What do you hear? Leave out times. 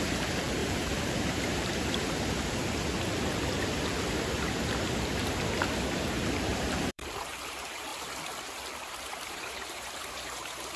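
Creek water rushing steadily.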